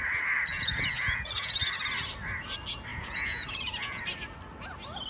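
A flock of gulls calling constantly, many short cries overlapping, with a few higher calls among them.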